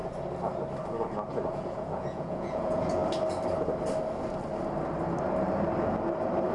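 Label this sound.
bus engine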